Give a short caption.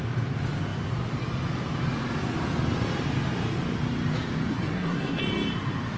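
Steady low rumble of passing street traffic.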